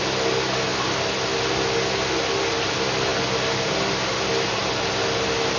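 Electric fan running: a steady airy hiss with a constant hum from its motor underneath.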